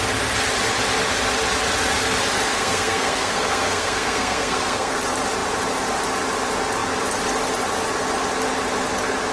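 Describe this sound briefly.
Boondi (drops of gram-flour batter) frying in hot desi ghee, a steady sizzling and bubbling.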